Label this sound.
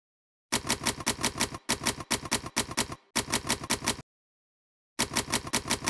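typewriter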